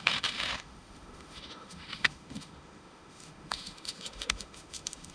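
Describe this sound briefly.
Small trowel scraping and spreading wet clay mortar along the top of a brick.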